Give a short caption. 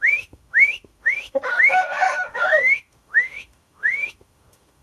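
Chickens in a pen calling.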